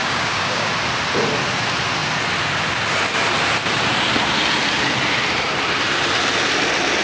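HO scale model train rolling along the track close by, a steady rushing noise.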